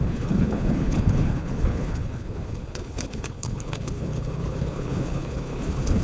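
Yamaha NMAX scooter's engine running while riding, under a steady low rumble, with scattered light rattles and clicks.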